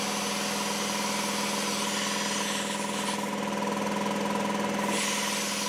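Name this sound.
air compressor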